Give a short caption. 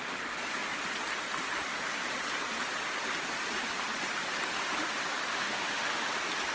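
River water rushing over rocks in shallow rapids.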